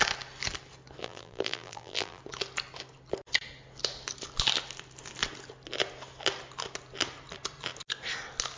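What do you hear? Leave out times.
Close-miked eating: irregular crunching, biting and wet chewing of meat, bone and rice, over a faint steady low hum.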